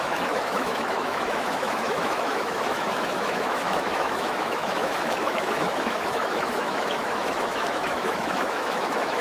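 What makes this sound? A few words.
river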